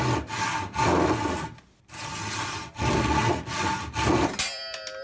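Japanese pull saw cutting through the end of a wooden bench leg in quick rasping strokes, about two a second, with a brief pause partway. Near the end the cut finishes with a sharp click and a short metallic ring.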